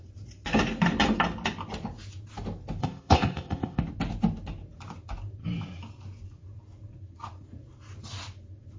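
Metal parts of a small electric motor clicking and knocking as it is fitted back together by hand after a bearing change. The clicks come thick and fast at first, with one sharp knock about three seconds in, then thin out.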